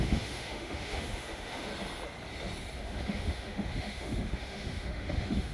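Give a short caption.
Narrow-gauge steam tank locomotive Lyd hissing steam as it works its train away.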